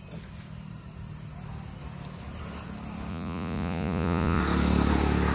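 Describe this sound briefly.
Steady high-pitched buzzing of insects.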